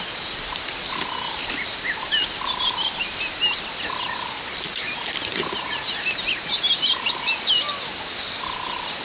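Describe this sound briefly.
Bushveld ambience.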